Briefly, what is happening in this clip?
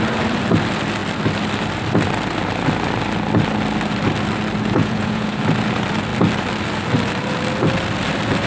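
Heavy rain on a car's windscreen and roof, heard from inside the cabin.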